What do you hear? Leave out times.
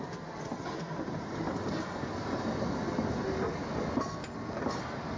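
Baldwin 4-6-2 steam locomotive passing close by at low speed.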